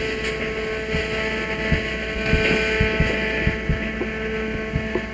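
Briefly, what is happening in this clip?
Steady machine hum with a constant high tone, from equipment running on the fireground, with a few soft knocks over it.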